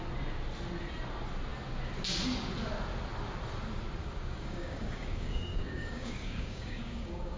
竹北天后宮, Zhubei City - In the temple
In the temple